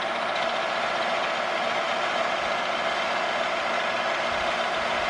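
Milling machine spindle running steadily with a small end mill cutting away brass braze at the bottom of a bored lever hub.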